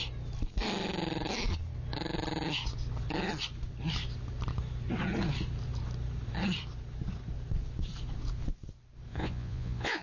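Small long-haired dog growling in play while mouthing and tugging at a blanket: a string of short growls with gaps between them, dropping away briefly near the end.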